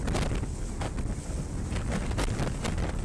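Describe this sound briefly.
Wind buffeting the microphone of a TomTom Bandit action camera on a moving road bike.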